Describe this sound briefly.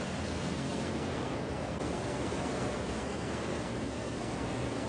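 Steady machine-shop noise: a continuous rushing hiss over a low hum, with no distinct events.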